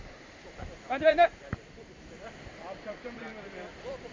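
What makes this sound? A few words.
wind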